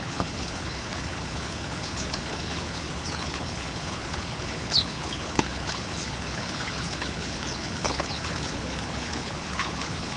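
Rain falling on lotus leaves: a steady hiss with a few sharp drop impacts scattered through it.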